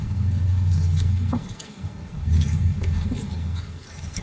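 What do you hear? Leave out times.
A Rough Rider pocket knife blade slicing small chips from a pine carving: faint, irregular cutting clicks and scrapes.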